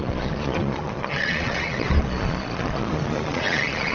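Wind and sea noise aboard a boat offshore, with two brief hissing surges of water about a second and a half and about three and a half seconds in.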